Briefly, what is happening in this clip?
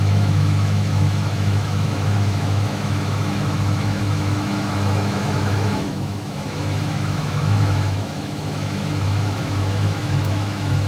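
Beko washing machine on its final spin cycle, the drum and motor running with a steady hum.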